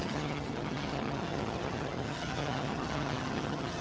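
Dirt bike engine running at a fairly steady speed while riding, its pitch holding nearly level with a slight waver, under heavy wind noise on the camera.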